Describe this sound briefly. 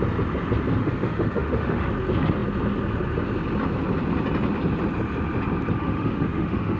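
Engine of a tracked transporter running steadily as the machine drives along a dirt track, a continuous rough, low drone.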